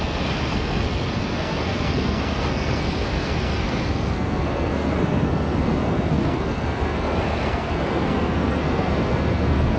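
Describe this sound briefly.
Surf breaking and washing up a sandy beach, a steady rushing noise, with wind buffeting the microphone in gusts as a low rumble.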